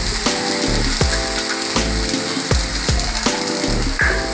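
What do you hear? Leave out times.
Onion and tomato sizzling in butter in a frying pan while eggs are cracked into it, with a few sharp clicks of eggshells breaking.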